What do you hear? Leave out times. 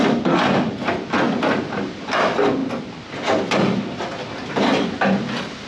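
The old sheet-steel rear quarter panel of a Pontiac Firebird being wrenched back and forth by hand, its metal scraping, creaking and knocking in irregular bursts as it is worked loose where it is still stuck to the body.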